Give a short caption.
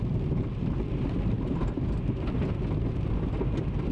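Loud rumble of a car driving over a rough dirt track, heard from inside the cabin, with scattered small knocks.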